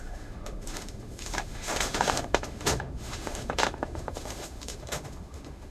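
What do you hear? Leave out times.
Split bamboo strips rustling, scraping and clicking as they are worked by hand into a woven hut floor, in irregular bursts.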